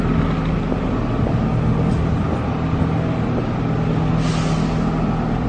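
City street traffic noise with a vehicle engine humming steadily.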